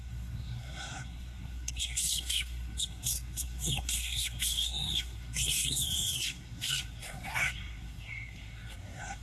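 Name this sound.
monkey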